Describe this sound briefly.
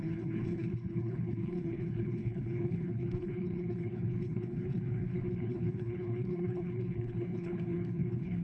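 Mountain bike ridden fast on a paved road, heard from a GoPro mounted on the bike or rider: a steady tyre hum and wind rush whose pitch slowly falls, with scattered clicks and rattles from the bike.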